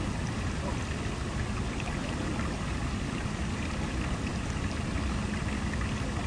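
Steady low background rumble, with faint scattered ticks and no distinct event.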